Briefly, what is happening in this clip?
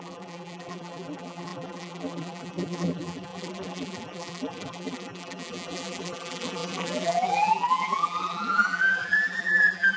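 Hong Kong Fire Services light ambulance siren on a slow wail.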